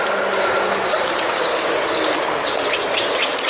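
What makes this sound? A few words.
outdoor ambience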